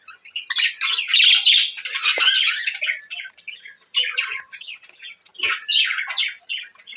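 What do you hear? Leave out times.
Budgerigars chirping and chattering in quick runs of short, high notes.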